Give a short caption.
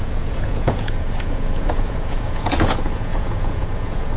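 Fingers prying open the wet, soft shell of a boiled peanut: a few small clicks and cracks over a steady low rumble.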